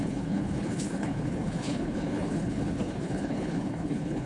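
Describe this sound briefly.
Inside a moving NJ Transit commuter train: a steady, loud low rumble of the wheels on the track, with a few sharp clicks now and then.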